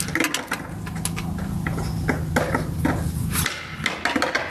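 Socket ratchet working the oil pan drain plug loose: a run of irregular metallic clicks, over a low steady hum that stops about three-quarters of the way through.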